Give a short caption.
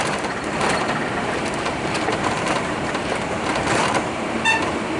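Street traffic heard from inside a moving vehicle.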